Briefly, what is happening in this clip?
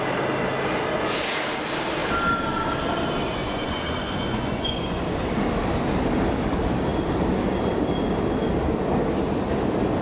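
Mixed R160A and R143 NYC subway train accelerating out of the station and receding into the tunnel: propulsion inverters whining in several tones over loud wheel and rail noise.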